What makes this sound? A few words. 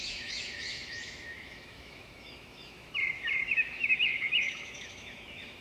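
bird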